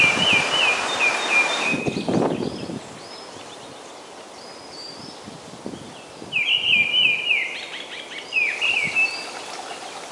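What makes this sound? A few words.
songbird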